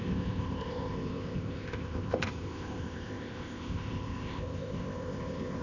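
1967 Chevrolet Camaro's 327 V8 with headers and dual exhaust idling steadily, with a brief click about two and a half seconds in.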